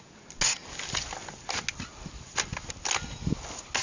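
Airsoft guns firing single shots: about six sharp pops at irregular intervals, the first the loudest.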